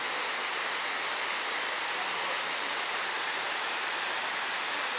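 Steady, even rush of water cascading down the walls of the 9/11 Memorial's south reflecting pool.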